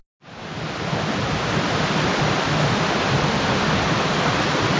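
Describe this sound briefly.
Steady rushing outdoor noise with no distinct events.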